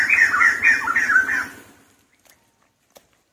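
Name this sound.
animal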